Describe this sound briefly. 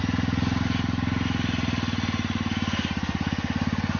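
Off-road Craftsman riding mower's small engine running steadily as the mower crawls up rocky ground.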